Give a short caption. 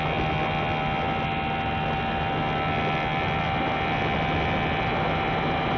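An R/C Super Cub model plane's motor and propeller run steadily in flight, heard close up from a camera on board.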